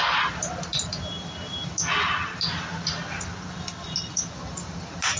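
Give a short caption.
Hot oil crackling and spitting around a red-lentil-paste patty shallow-frying in a nonstick pan: scattered sharp pops throughout.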